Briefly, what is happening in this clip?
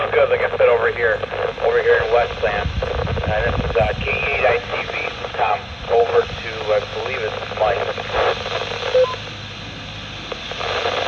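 Another amateur radio operator's voice heard through a TYT TH-8600 transceiver's speaker, coming in over a repeater as thin, band-limited FM radio audio.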